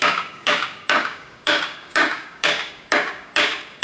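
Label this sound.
hammer and chisel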